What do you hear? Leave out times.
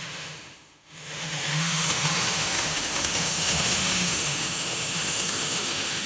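N-scale DB class 212 model diesel locomotive running past close by, its small electric motor and wheels on the rails giving a steady whirring hiss with a low hum.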